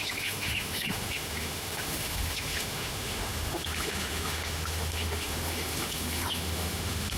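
Young mallards dabbling with their heads under water: faint, scattered small splashes and water plinks. A low steady hum comes up about halfway through.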